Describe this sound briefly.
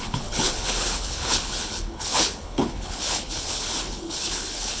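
Plastic wrapping rustling and crinkling as foam packing blocks are pulled off a wrapped soundbar and it is handled.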